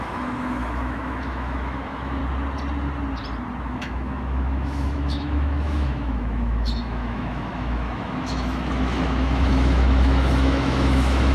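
Street traffic heard from above: a steady low rumble of vehicle engines and tyres, swelling louder near the end as a city bus approaches.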